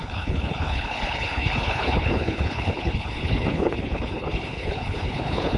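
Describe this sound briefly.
Farm tractor's diesel engine running steadily as the tractor works across the field pulling a seed drill.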